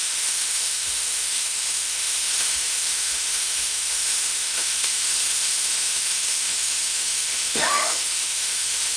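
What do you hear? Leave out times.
Diced wild boar meat sizzling steadily in a hot frying pan, with a few knocks and scrapes of a spatula as it is stirred.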